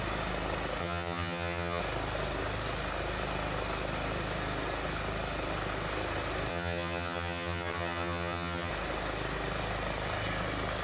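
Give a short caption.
Airbus H145 rescue helicopter's twin turboshaft engines and rotor running steadily on the ground with the rotor turning, a continuous loud rotor and turbine noise with a steady high-pitched whine on top.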